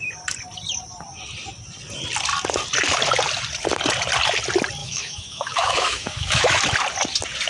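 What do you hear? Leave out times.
Shallow pond water sloshing and splashing in irregular spells.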